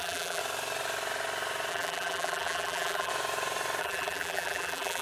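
Small petrol outboard motor running steadily at cruising throttle, pushing the yacht upstream against the river current.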